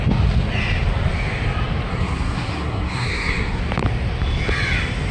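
Crows cawing, a series of caws roughly one a second, over a low steady background rumble. A single sharp click comes about three and a half seconds in.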